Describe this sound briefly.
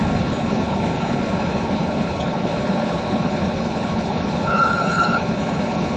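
Steady engine and road noise inside a Solaris Urbino 18 III articulated diesel bus under way.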